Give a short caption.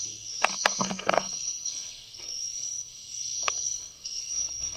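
Swiftlet calls inside a swiftlet house. A dense high twittering comes first.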